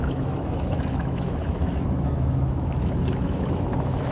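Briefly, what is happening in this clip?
A boat engine runs steadily on the water: a low, even rumble with a faint hum. A few light clicks sound over it.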